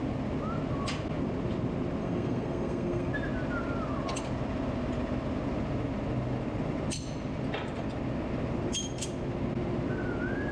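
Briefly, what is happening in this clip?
Tractor engine running steadily while a subsoiler is hitched to the three-point linkage, with a few sharp metallic knocks from the hitching.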